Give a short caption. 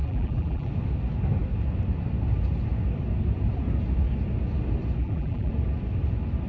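Keihan Railway train running at speed, heard from inside the passenger car.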